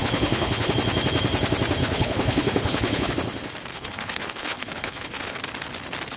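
Helicopter rotor and engine noise with a fast, even pulsing beat, loud at first, then dropping to a quieter steady rumble and hiss about three and a half seconds in. A thin high whine runs under it.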